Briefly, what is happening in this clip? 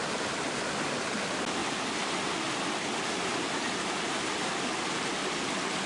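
Rushing river water, a steady, unbroken noise that does not change.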